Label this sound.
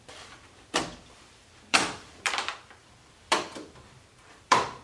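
plastic clips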